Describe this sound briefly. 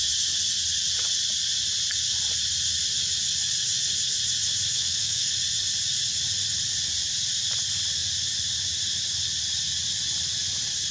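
Steady, high-pitched insect chorus droning without a break over a low rumble, with a few short clicks.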